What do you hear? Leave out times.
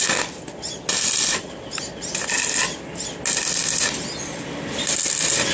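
Electric arc welding: the arc crackling and sizzling in short bursts, stopping and starting about a dozen times, over a steady low hum.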